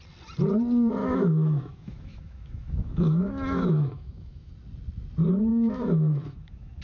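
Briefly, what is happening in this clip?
Lion roaring.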